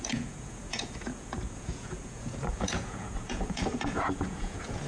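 Irregular light metallic clicks and taps of a 12 mm wrench working the brake line fittings on the master cylinder, with a little rustling handling about four seconds in.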